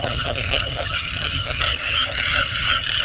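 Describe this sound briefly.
A chorus of frogs calling from a wet field, with a fast, evenly repeated croak overlapping higher pulsing calls. There are a few small splashes and clicks from a hand moving in shallow water.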